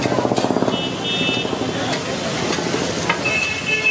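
Lamb brains frying on a large hot steel tawa, sizzling steadily as the griddle steams, with street traffic behind and two short high horn-like tones.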